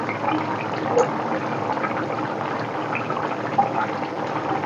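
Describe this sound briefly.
Fish and broccoli curry simmering in a frying pan: a steady faint bubbling, many small bubbles popping in the thick sauce.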